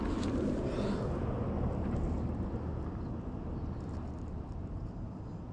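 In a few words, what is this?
engine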